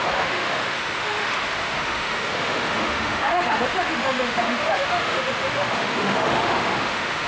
L'Aquila, Fontana delle 99 Canelle - 2017-05-22 08-99 Cannelle
L'Aquila AQ, Italy, 22 May